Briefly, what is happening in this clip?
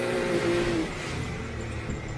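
Can-Am Maverick X3 Turbo's turbocharged three-cylinder engine launching at full throttle from a standstill in four-wheel drive: it idles.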